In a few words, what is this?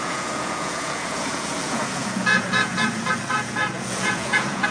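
car horn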